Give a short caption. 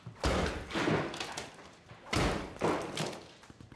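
Sledgehammer blows breaking through a plaster and brick wall.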